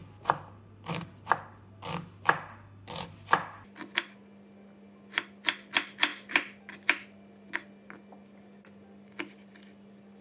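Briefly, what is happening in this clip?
A sharp Stein Cookware kitchen knife slicing an onion on a wooden cutting board.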